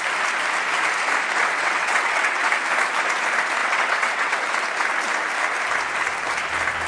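Audience applauding steadily in a large hall after a speech ends.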